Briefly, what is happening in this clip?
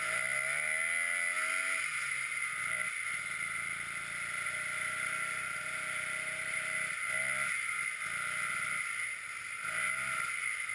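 Snowmobile engine running while riding, its pitch rising and falling again and again as the throttle is opened and eased off, over a steady high whine.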